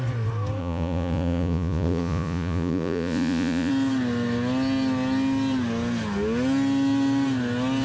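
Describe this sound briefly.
Polaris Pro RMK 800 snowmobile's two-stroke engine held at high revs.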